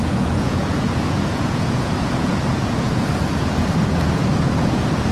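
A steady, even hiss of background noise in a pause with no speech.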